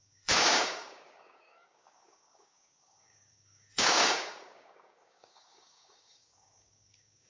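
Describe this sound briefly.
Smith & Wesson M&P 380 Shield EZ pistol firing .380 ACP.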